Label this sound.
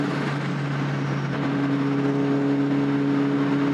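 car engine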